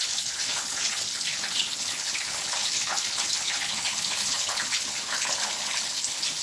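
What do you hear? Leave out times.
Nigerian fish rolls deep-frying in hot oil in an aluminium pan: a steady sizzle dotted with small crackles.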